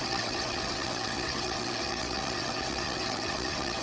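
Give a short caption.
LG Mega Capacity top-load washing machine running on its bulky/bedding cycle, the motor humming steadily as the drum turns a bean bag chair.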